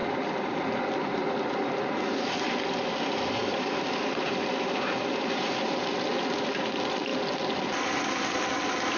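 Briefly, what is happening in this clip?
Pork in broth bubbling and sizzling in a shallow pan on a portable gas burner, a steady hiss.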